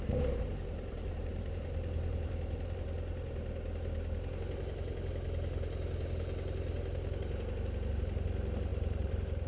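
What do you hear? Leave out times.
Vehicle engine running steadily while riding slowly, with low rumble on the camera microphone.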